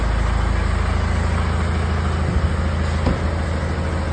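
Car engine idling with a steady low rumble, with a couple of light knocks a little past the middle.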